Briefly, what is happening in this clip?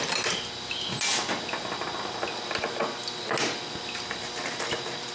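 Irregular clicks and light knocks of hand work on a motorcycle: Phillips screws being taken out and a black plastic cover panel pulled off. A few louder knocks stand out.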